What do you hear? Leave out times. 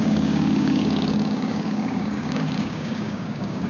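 A procession of motorcycles, mostly large touring bikes, riding past one after another. The low engine sound keeps going and swells and eases as each group goes by.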